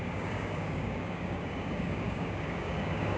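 Steady rushing background noise with a faint low hum, growing slightly louder near the end.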